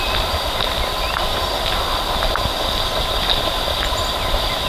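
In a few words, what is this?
footsteps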